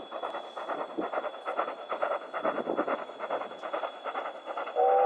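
Steam locomotive working toward the listener with a fast, even beat of exhaust chuffs. About four and a half seconds in it sounds its steam whistle, a loud chord of several tones held steady.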